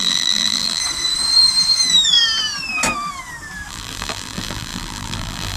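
Stovetop whistling kettle on a camper van's gas hob whistling at the boil. The steady high whistle slides down in pitch and fades a little after one and a half seconds in, as the kettle is lifted off the burner. A sharp click comes about two and a half seconds in.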